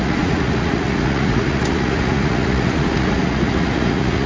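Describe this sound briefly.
Boeing 787-8 cabin noise during the climb after takeoff: the jet engines at climb power and air rushing past the fuselage make a steady, even rumble, heaviest in the low range, with a faint high steady whine.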